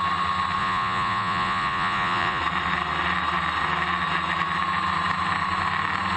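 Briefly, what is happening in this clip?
A multirotor drone's electric motors and propellers running in flight, heard from the drone's own onboard camera: a steady hum whose pitch wavers slightly as the motors adjust their speed.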